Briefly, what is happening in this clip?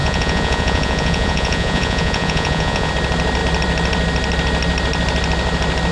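News helicopter's engine and rotor noise heard from on board: a steady mechanical drone with a low hum and a few constant whining tones.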